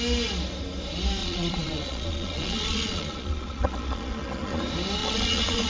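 Car driving slowly, heard from inside the cabin: a steady low road rumble, with a pitched sound repeatedly sliding up and down over it.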